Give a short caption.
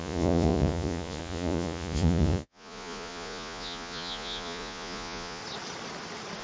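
Steady heavy rain with two low rolls of thunder.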